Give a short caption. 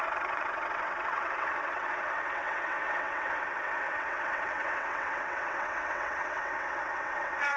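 Recorded Class 37 diesel engine sound played by DCC sound decoders through the small onboard speakers of model locomotives, running steadily under power with the engine thrash.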